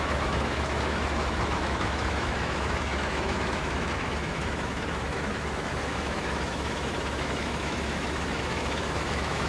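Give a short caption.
1974 Ford feed truck's engine idling steadily, a deep even running sound, a little quieter in the latter part.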